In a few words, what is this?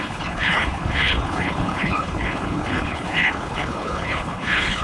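jackdaw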